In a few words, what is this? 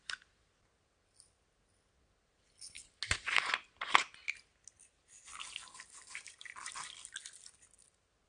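eyeshadow scraping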